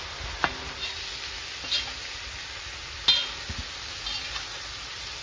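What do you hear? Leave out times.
Marinated chicken pieces and onion sizzling in oil on a large tawa griddle while a spatula stirs them.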